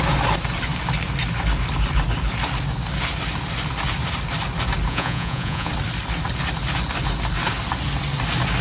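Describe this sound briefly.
Kitchen knife slicing through a block of braised pork belly on a cutting board.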